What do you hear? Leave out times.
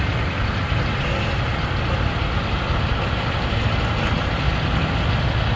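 Diesel semi trucks hauling shipping containers and empty container chassis roll past close by, one after another, engines running with tyre and road noise.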